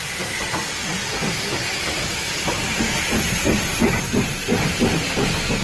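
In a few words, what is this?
steam train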